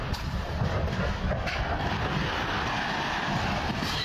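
Heavy demolition machinery working on the church buildings: a dense, loud, continuous rumble with a few sharp knocks of breaking masonry scattered through it.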